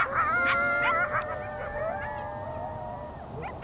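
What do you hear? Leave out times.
A small pack of coyotes howling together.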